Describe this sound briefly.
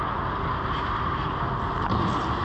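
Indoor ice rink ambience during a hockey scrimmage, heard from inside the goal: a steady hum and hiss with several short, sharp knocks from play on the ice.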